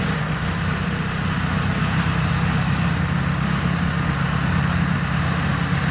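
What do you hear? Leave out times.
Kubota RT120 single-cylinder diesel engine of a tracked rice carrier running steadily at a constant speed.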